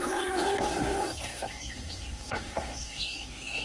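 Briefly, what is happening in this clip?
Kitchen knife cutting tomatoes on a wooden cutting board: repeated sharp knocks of the blade on the board, with small birds chirping and trilling around.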